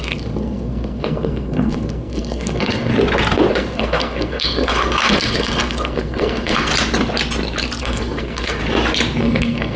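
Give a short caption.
Chewing and biting of food, with many short clicks and crunches scattered irregularly throughout.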